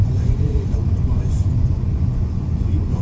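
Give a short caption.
Steady low engine and road rumble of a car heard from inside its cabin while driving.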